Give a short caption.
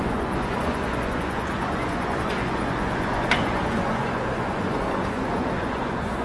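Steady city street noise of traffic running past.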